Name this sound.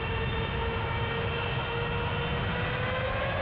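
jet engine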